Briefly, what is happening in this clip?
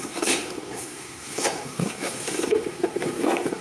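Scattered light clicks, taps and scrapes of hands handling the casing and refitted top cover of a Victor 16-83-54 adding machine.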